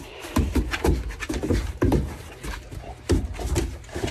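Great Dane puppies playing rough, panting, with irregular bumps and scuffles from their wrestling.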